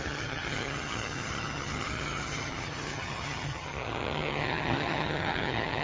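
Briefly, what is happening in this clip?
Steady hiss of a pressure washer's water stream spraying onto a weathered wooden fence to soak it down.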